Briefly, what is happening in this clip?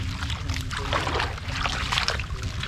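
Water splashing and sloshing as a woven bamboo basket is dipped into shallow muddy water and lifted out, water draining through the weave.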